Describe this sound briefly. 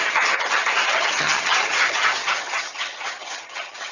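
Audience applauding.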